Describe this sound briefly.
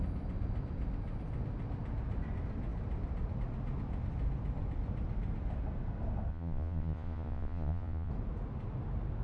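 City intersection traffic with an electric tram passing.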